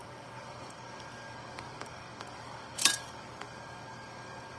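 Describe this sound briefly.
Metal kitchen tongs clinking against a ceramic plate while turning fish pieces in flour: scattered light clicks.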